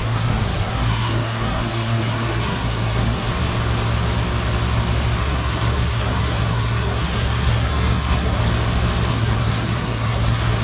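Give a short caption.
Outdoor air-conditioner condensing unit running close up: a steady low compressor hum under the rush of the condenser fan. The compressor is making an odd noise even though the refrigerant charge reads normal.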